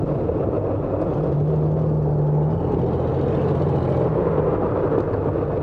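Street traffic heard from a moving bicycle: steady road noise, with a low engine hum from a nearby car that comes in for a few seconds in the middle.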